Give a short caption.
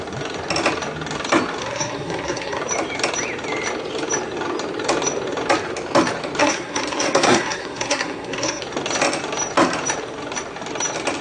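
Hand-pulled lift hoisting a loaded wheelbarrow of sand: faint mechanical clicking and knocking.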